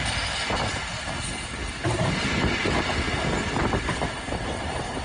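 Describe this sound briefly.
Long rake of GATX freight wagons rolling by with a steady rumble of wheels and a run of clicks over rail joints.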